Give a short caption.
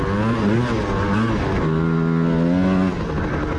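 1985 Yamaha Tri-Z three-wheeler's 250 cc two-stroke single-cylinder engine being ridden hard. Its pitch climbs under throttle and drops back, again and again.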